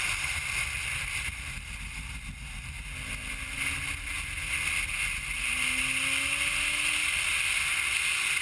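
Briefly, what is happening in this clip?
Corvette Z06 engine under hard track driving, heard from a camera mounted on the car.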